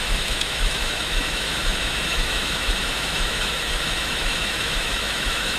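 Creek water rushing steadily over a small rock cascade into a pool.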